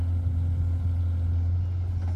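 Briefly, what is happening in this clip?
Diesel engine of a JCB 3DX backhoe loader running under load while the backhoe digs. The engine note dips and picks up again several times as the hydraulics work, with a few short scrapes and knocks from the bucket in the soil and stones.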